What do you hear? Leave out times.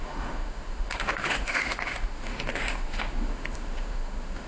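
Soy-marinated crab's shell and leg pieces cracking and clicking as they are pulled apart by hand: quick runs of small clicks, in about three bunches.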